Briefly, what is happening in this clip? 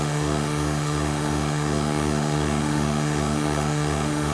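Steady electrical mains hum made of many steady tones, with one of them pulsing evenly; no other sound stands out.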